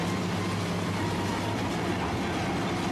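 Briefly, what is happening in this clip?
Lindner Urraco 95 DK mobile shredder running steadily under load as it shreds scrap metal: a steady diesel engine hum that shifts slightly in pitch a few times, over constant grinding and clattering of metal in the shredder and on the discharge conveyor.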